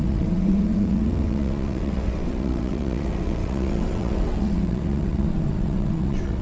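Turbocharged big-cam engine of an S10 pickup accelerating at part throttle, heard from inside the cab: its revs climb about half a second in, hold, then rise again around four and a half seconds in and ease back down, with a steady hum underneath.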